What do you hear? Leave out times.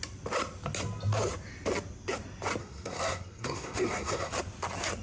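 A spoon scraping and rubbing flour and cocoa powder through a stainless steel mesh strainer, in repeated short, irregular strokes.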